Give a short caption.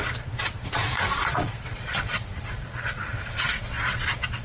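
Sketchbook pages rustling and rubbing as a page is turned and smoothed flat by hand: short, scattered paper scrapes and soft taps.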